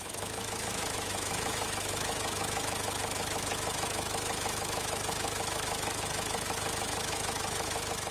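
Engine of an old open-top jeep running steadily with a fast, even chugging beat. It starts abruptly and fades out near the end.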